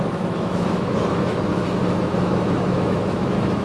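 A cacilheiro river ferry's diesel engines drone steadily, heard from inside the passenger cabin, with a low hum under an even rushing noise.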